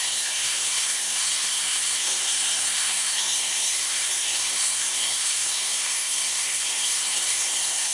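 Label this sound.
hair clippers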